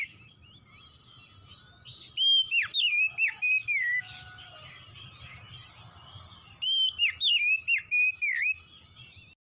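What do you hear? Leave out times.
Oriental magpie-robin singing.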